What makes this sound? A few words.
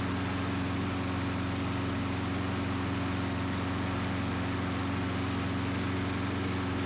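lawnmower engine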